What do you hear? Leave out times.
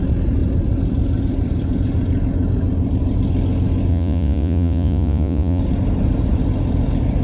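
GE 70-ton diesel switcher locomotive's engine working as it approaches pulling freight cars, with a steady low engine note.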